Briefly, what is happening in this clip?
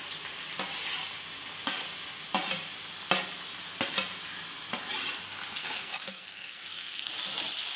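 Boiled, mashed jackfruit sizzling as it is added to hot mustard oil and fried onions in a metal kadhai, stirred with a metal spatula that scrapes and clacks against the pan.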